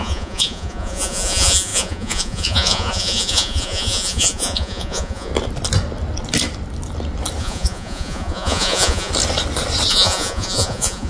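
Eating sounds: chewing pork ribs and noodles, with sharp clicks of a fork and chopsticks against plates. The two loudest clicks come close together a little past halfway.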